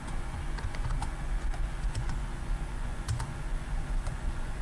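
Typing on a computer keyboard: a scattered handful of key clicks at an uneven pace, over a steady low hum.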